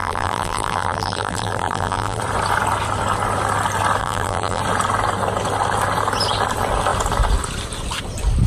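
Zodiac CyclonX 4400 robotic pool cleaner working at the waterline, churning the surface: a steady splashing trickle of water over a low steady hum, both dropping away about seven and a half seconds in. Near the end, low uneven rumbling.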